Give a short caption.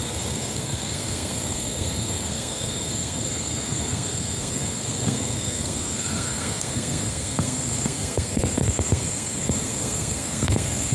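Open-field ambience: a steady, high insect drone over a low rumbling haze.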